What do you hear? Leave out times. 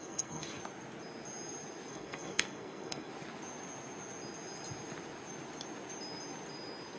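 Metal pet collar tags jingling and clinking as a cat and a corgi play.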